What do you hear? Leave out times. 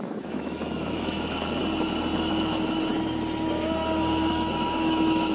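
Engine of a moving motor vehicle running steadily.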